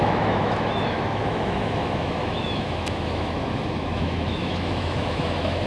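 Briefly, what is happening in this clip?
Road traffic going by.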